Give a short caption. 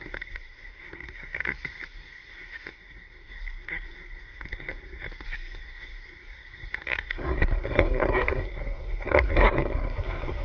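Water rushing and splashing against a windsurf board under way, with wind buffeting the microphone.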